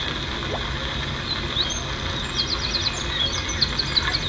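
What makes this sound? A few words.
fish splash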